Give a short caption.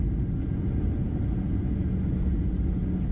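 Cabin noise of a jet airliner on final approach: a steady low rumble of engines and airflow.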